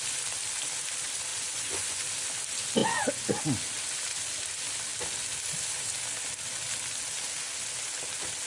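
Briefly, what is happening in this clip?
Sliced courgettes and onions frying in oil in a large pot: a steady sizzle, with the occasional light knock of a wooden spoon stirring.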